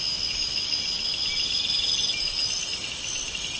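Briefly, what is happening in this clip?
Night insect chorus: steady, rapidly pulsing chirps over a high, continuous hiss that swells and fades.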